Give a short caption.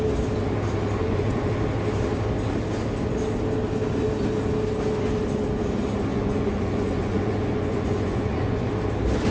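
Scania K280UB bus's rear-mounted diesel engine and drivetrain running steadily under way, heard from inside the passenger saloon over road noise.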